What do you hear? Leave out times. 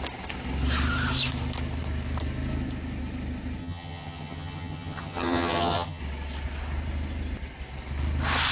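A car engine running at low idle as the car creeps forward and rolls its tyre over objects on asphalt, with several short hissing bursts and a few sharp cracks as the objects are crushed.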